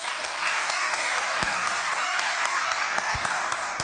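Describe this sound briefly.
Audience applauding in a large room.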